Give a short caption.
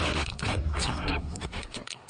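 Fan and window air-conditioner noise, a steady low hum with hiss, dotted with sharp mouth clicks: the noise and clicks that a de-noise and de-click plug-in has stripped out of a voice recording.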